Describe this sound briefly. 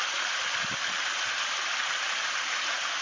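Shallow stream trickling and burbling over rocks, a steady rush of running water.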